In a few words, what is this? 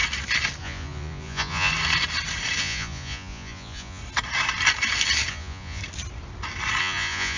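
garden rake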